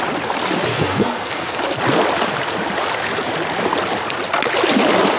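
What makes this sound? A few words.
kayak paddle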